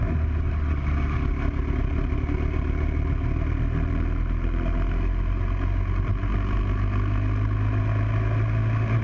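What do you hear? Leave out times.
Briggs & Stratton World Formula four-stroke kart engine running at racing speed, heard onboard the kart.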